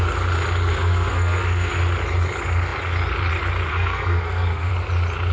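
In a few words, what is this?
diesel railcar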